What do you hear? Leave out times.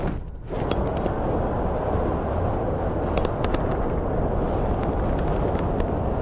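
Wind buffeting the camera microphone on a moving electric bike.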